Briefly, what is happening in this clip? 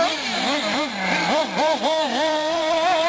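Small high-revving nitro glow engines of 1/8-scale R/C off-road cars racing around a dirt track, more than one at a time, their pitch constantly rising and falling as they accelerate and back off.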